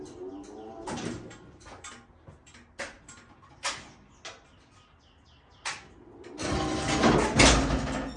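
Big Joe battery-electric forklift being driven: a run of sharp clicks and knocks, then a louder electric motor whir with rolling rumble for about two seconds, about two-thirds of the way through.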